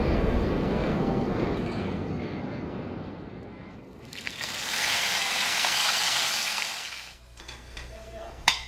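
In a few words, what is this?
frying pan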